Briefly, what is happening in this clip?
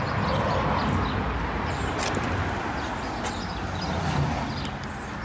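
Outdoor ambience: steady road-traffic noise with a few short high ticks.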